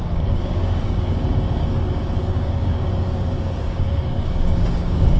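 VDL Citea LLE 120 city bus's Euro 6 diesel engine idling steadily while the bus stands at a stop, a low hum that grows a little louder about four and a half seconds in.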